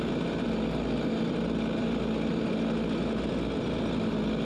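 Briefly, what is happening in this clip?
Racing kart engine, newly fitted and being run in, running at a steady idle, mixed with the idling engine of the kart ahead.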